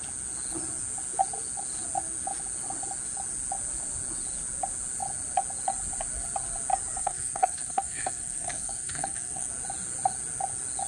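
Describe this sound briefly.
Insects trilling.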